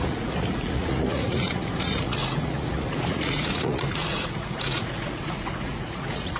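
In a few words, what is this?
wind noise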